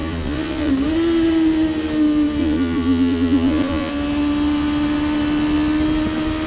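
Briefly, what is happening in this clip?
2007 Kawasaki ZX-6R's inline-four engine through an Akrapovic Evolution exhaust, running hard at high revs on track.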